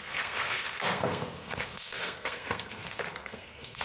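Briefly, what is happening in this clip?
Aluminium poles of a folding camping table frame clicking and clacking against each other and into their joints as the frame is unfolded and set up, in irregular sharp clicks and knocks.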